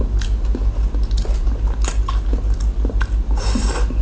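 Close-up mouth sounds of a soft cheese stick snack being chewed and bitten: small wet clicks and smacks, with a brief sucking hiss near the end, over a steady low hum.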